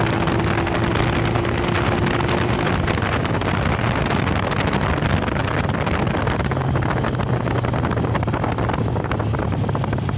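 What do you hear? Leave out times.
United US 125 motorcycle's single-cylinder four-stroke engine running at road speed, mixed with heavy wind noise on the microphone.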